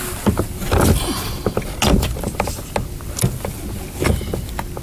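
Bait and gear being handled in a kayak: four separate knocks and clunks about a second apart, the first two the loudest, with small rattles in between.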